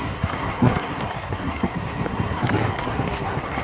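Engine and road noise of a moving vehicle, a steady rush with uneven low rumbling.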